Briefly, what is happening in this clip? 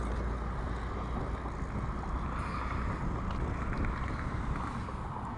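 Wind on the microphone.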